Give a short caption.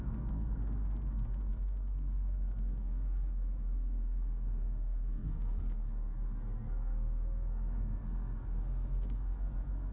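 A BMW roadster being driven: a steady, loud low rumble of engine and road noise, the engine note shifting with the revs.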